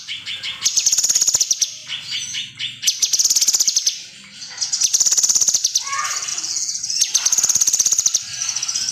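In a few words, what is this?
songbird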